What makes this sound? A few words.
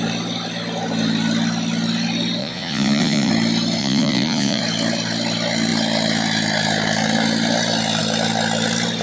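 tractor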